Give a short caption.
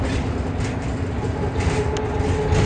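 Inside a moving city bus: a steady low rumble of the bus running on the road, with a faint steady whine through much of it and a few short rattles and knocks.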